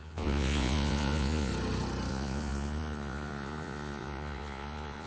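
A motor vehicle's engine running, loudest when it starts suddenly about half a second in and then slowly fading.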